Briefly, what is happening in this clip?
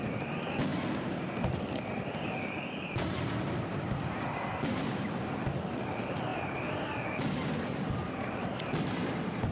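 Fireworks going off.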